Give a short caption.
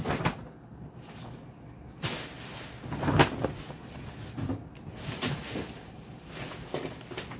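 Handbags and shopping bags being shifted about by hand: a string of knocks and bumps mixed with rustling.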